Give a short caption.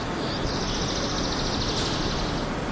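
Outdoor nature ambience.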